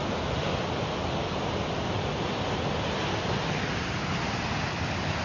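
A large waterfall rushing: a steady, even roar of falling water and spray.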